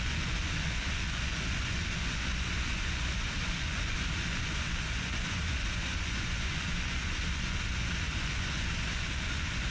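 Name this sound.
light aircraft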